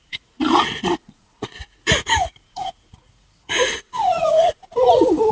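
Dog whining and yipping in short calls, several of them sliding down in pitch, coming thicker in the last couple of seconds.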